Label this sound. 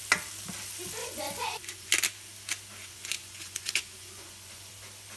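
frying onion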